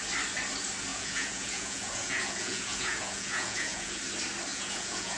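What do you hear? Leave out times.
Aquarium water running steadily, as from a filter outlet trickling into the tank, with a faint steady hum from its pump.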